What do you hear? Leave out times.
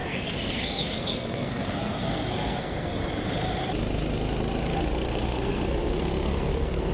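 Go-kart engine heard from the onboard camera, its revs rising and falling through the corners, with brief high tyre squeals now and then.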